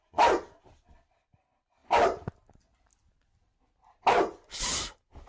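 A boxer dog barking at a feather toy: four short barks spread over a few seconds, the last two close together.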